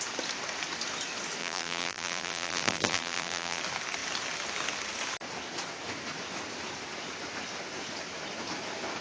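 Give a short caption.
Steady rain falling, a constant hiss with scattered sharper drips and splashes.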